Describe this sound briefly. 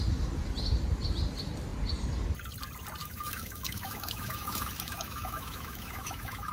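Birds chirping over a low outdoor rumble.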